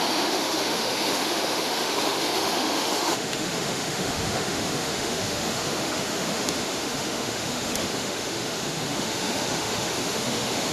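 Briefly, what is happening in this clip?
Rushing water of a rocky stream pouring over boulders.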